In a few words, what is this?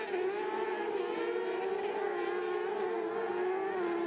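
race car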